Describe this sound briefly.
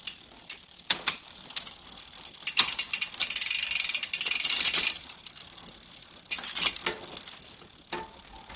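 Rear freehub pawls of a Windspeed WSR 701 mountain bike clicking as the crank and rear wheel are spun by hand on a stand, with the chain running through the Shimano Deore drivetrain in spells; the drivetrain turns light and smooth.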